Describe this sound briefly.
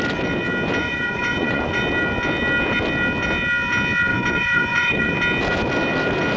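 Railroad crossing bell ringing steadily, starting as the crossing signals activate.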